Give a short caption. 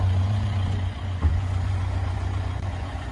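Pickup-truck songthaew's engine idling with a steady low hum, under the even hiss of rain on a wet road.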